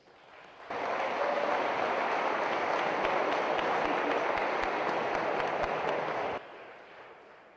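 Audience applauding, building quickly about half a second in, holding steady, then dropping off sharply near the end and fading out.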